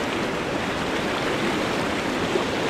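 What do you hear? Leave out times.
Fast river rapids rushing steadily.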